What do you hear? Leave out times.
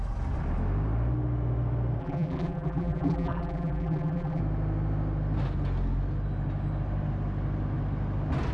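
A JCB 214SMC loader backhoe's 92 hp diesel engine running while the machine drives and works its loader. The engine note steps up and down a few times, with occasional knocks and clanks from the machine.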